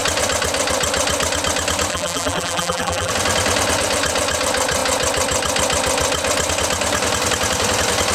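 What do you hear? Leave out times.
Lawn mower's small single-cylinder engine running on diesel vapour made by an ultrasonic transducer, with a steady rapid firing beat. It runs rough, which the owner puts down to the transducer not making enough vapour.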